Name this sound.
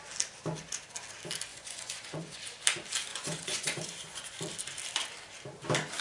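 paper label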